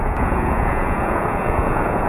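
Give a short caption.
Chakri ground spinner firework spinning, a steady, unbroken fizzing rush that neither builds nor dies away.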